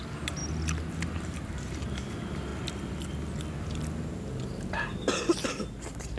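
Eating sounds: a fork clicking and a mouthful of meatball taken and chewed, loudest about five seconds in, over a steady low rumble.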